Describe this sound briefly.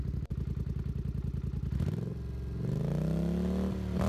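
Polaris Scrambler XP 1000's parallel-twin engine idling steadily through Big Gun EVO-U dual exhausts.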